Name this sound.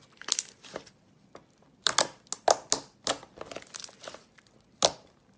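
slime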